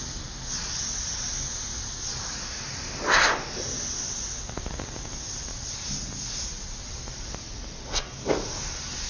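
Airbrush spraying water-based candy paint in freehand strokes: a steady hiss of air and paint, with a few brief louder puffs about three seconds in and again near the end.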